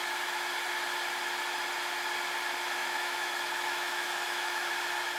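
Conair InfinitiPro handheld hair dryer running at full speed: a steady whine over the rush of air, loud enough to read about 93 decibels on a noise meter at the nozzle.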